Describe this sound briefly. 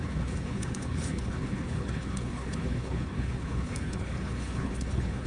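Laptop keys tapped in scattered light clicks as a short entry is typed, over a steady low background hum.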